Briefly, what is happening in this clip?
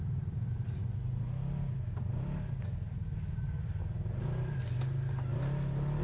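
Polaris RZR side-by-side engine running on the trail, revving up and easing off several times in quick rises and falls of pitch.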